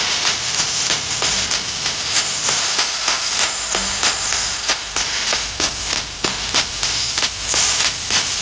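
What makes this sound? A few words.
taps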